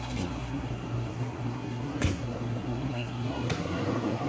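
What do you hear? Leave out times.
Steady hum of kitchen ovens and fans, broken by about six sharp metal knocks and clicks as a sheet pan is handled on the oven deck and an oven door is worked.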